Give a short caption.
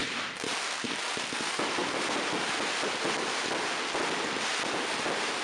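Fireworks.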